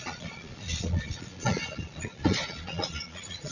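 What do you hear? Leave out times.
Pakistan Railways passenger coaches rolling past, their wheels knocking and clattering unevenly over rail joints and points.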